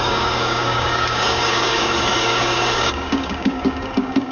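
Electric coffee grinder running with a steady whir that turns brighter about a second in, then cuts off suddenly about three seconds in. A quick run of light, even taps follows, about four or five a second.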